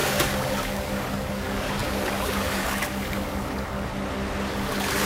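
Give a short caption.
Ambient water sound of gentle waves washing in slow swells.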